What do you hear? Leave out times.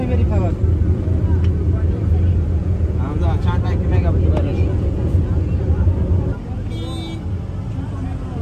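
Busy roadside traffic: a steady low engine and traffic rumble with people talking.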